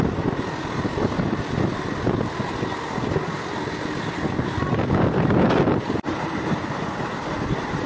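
Moving train heard from its window: a steady rumble of the train running along the track, mixed with the rush of air. It drops out for an instant about two-thirds through and stops abruptly just before the end.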